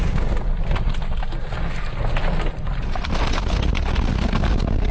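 Tornado wind buffeting a car, heard from inside the cabin as a heavy, steady low rumble, with rain and flying debris pelting the body and windshield in many sharp knocks and clicks.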